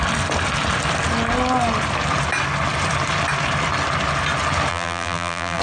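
Beef in a soy and oyster sauce sizzling and bubbling in a nonstick pan, a steady hiss. A few sharp knocks come through it about a second apart, the loudest about two and a half seconds in.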